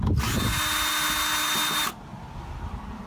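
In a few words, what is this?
power drill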